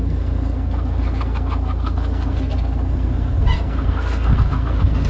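A flock of geese calling in short, scattered calls, with one clearer call about three and a half seconds in, over a steady low rumble. A few low thumps come near the end.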